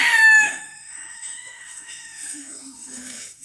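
A rooster crowing, its call ending about half a second in, followed by quiet.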